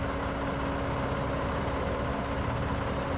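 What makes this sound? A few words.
truck engine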